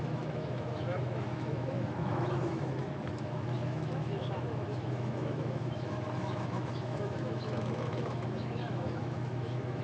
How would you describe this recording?
Recordist: Saso Puckovski, Description: Middle of the harbour between a restaurant and a crane. Harbour bell, wooden boats crackling and tourists passing by. Recorded with ZOOM H2N Handy Recorder.